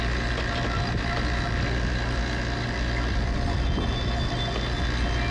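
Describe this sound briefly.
Refrigeration equipment running with a steady low hum and a faint whine.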